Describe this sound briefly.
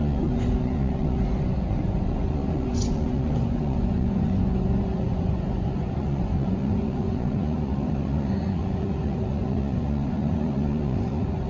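Cabin noise aboard a Hong Kong Light Rail Comeng light rail vehicle: a steady rumble with a constant low hum from the car's equipment, and a few faint short ticks.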